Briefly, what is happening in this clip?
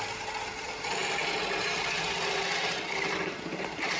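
Turning tool cutting the inside of an oak burl bowl spinning on a wood lathe: a rough, uneven rasping cut over the lathe's steady motor hum. The cut comes and goes in stretches, with brief dips where the tool eases off.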